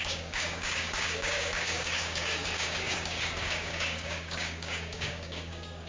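A congregation applauding: a burst of many hand claps that thins out after about four seconds, over a steady low hum.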